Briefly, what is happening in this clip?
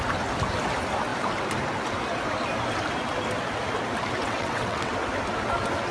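Floodwater rushing along a street in a steady noisy rush.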